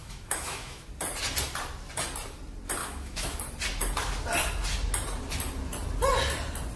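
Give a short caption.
A table tennis rally.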